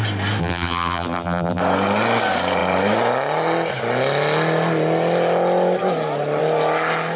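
Peugeot 207 rally car's engine revving hard on a gravel stage, its note falling and rising several times with a sharp dip a little before the middle, then holding steady, over the hiss of tyres sliding on gravel.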